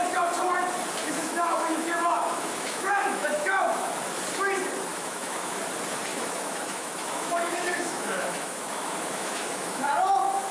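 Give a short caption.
Indistinct overlapping voices over a steady whirring hiss from air-resistance rowing machine flywheels.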